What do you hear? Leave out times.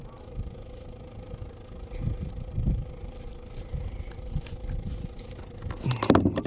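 A large black drum handled on an angler's lap in a kayak.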